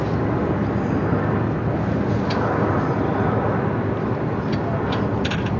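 Steady low outdoor rumble and hiss, with a few brief faint high chirps or clicks about halfway through and near the end.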